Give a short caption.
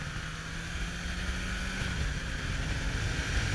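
Kawasaki Zephyr 750's air-cooled inline-four engine running on the move, heard from the rider's seat.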